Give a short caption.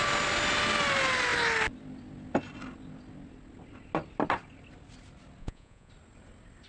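Angle grinder cutting through a metal tube.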